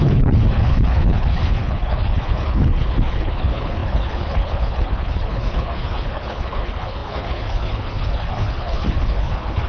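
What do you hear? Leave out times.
Wind buffeting the camera microphone.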